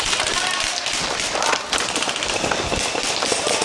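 Someone running through forest undergrowth: quick footsteps and crackling brush, heard as a dense, irregular run of sharp clicks and cracks.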